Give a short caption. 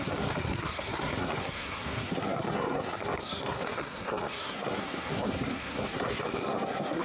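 Road traffic and the vehicle's own running, heard from inside a moving car, with irregular taps and knocks throughout and a couple of brief high tones.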